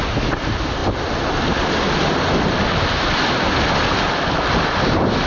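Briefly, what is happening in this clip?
Steady rush of a river's high-water whitewater rapids churning around an inflatable raft, with waves breaking over the bow and wind rumbling on the microphone.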